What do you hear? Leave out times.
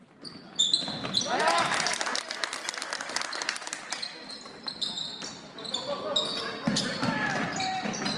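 Live basketball play in a large gym: sneakers squeaking on the hardwood floor, the ball bouncing, and players and onlookers calling out, all echoing.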